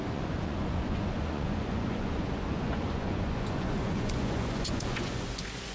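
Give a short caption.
Steady rushing of a fast-flowing river running high.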